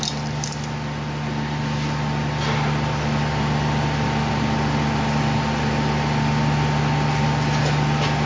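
Steady background hum with a low tone and a fainter higher tone, under a few light metallic clicks as an A/C discharge hose fitting is offered up to a new compressor's ports. The clicks come just after the start, around two and a half seconds in, and again near the end.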